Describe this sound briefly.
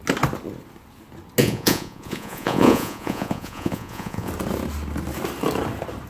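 Cardboard parcel being opened by hand: packing tape tearing, cardboard flaps and packing handled, and bubble wrap crinkling.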